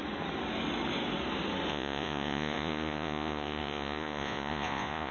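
Steady city street noise: an even low rumble of traffic.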